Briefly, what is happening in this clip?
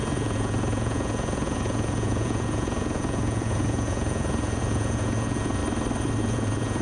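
Helicopter in flight, heard from inside the cabin with the side door open: a loud, steady engine and rotor noise with several high whining tones.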